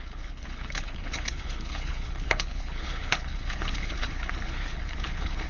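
Mountain bike ridden down a dirt singletrack: tyres rolling and crackling over the trail, with sharp clicks and knocks as the bike rattles over bumps, and a low wind rumble on the camera's microphone.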